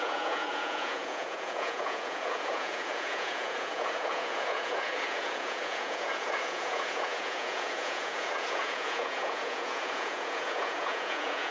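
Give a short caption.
Tokyo Metro 10000 series electric train running along a station platform: steady wheel-on-rail rumble with clicks over rail joints.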